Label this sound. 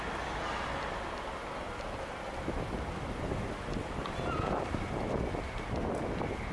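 wind noise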